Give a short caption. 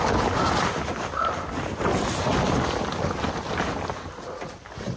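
Rustling of waterproof rain pants and a rain jacket being pulled on, with shuffling footsteps on a wet road.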